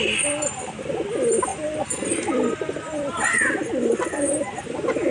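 A flock of domestic pigeons cooing, many low throaty coos overlapping without a break. A short higher call rises briefly about three and a half seconds in.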